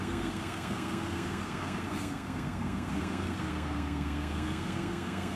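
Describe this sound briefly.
Heavy diesel engines of a DISD SD300N wheel loader and a dump truck running, the engine note rising and falling as the revs change.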